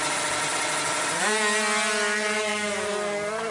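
Two-stroke 155cc drag bike engine at full throttle as it launches off the start line. At first it is a loud, rough haze of noise; about one and a half seconds in, a clear engine note rises and holds high, then shifts pitch near the end as the bike pulls away.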